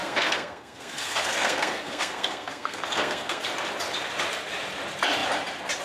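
Corrugated metal roofing sheets clattering and scraping as they are slid and moved about on a roof, with irregular metallic knocks and rattles.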